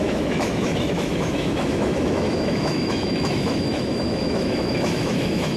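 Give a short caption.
Freight cars rolling past with a steady clatter of wheels over the rail joints.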